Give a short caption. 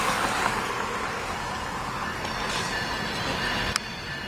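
BNSF GP38-2 diesel-electric switcher locomotive running close by on street trackage.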